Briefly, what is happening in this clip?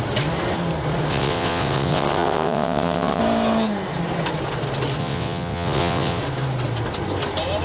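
Ford Escort RS 2000's Cosworth BDA twin-cam four-cylinder rally engine heard from inside the car, revving up through the gears and falling back again and again as the driver lifts and brakes for corners. Gravel and road noise run underneath.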